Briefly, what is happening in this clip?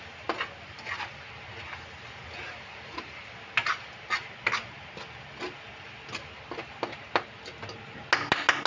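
Chicken pieces sizzling in a wok with soy sauce, a steady hiss, while a metal spatula stirs them. The spatula clinks and scrapes against the wok in irregular strokes.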